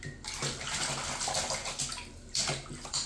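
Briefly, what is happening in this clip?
A baby splashing and slapping the shallow water of a small plastic baby bathtub with the hands, in bursts.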